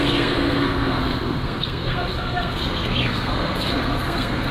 In the street, Birds singing, Traffic Sound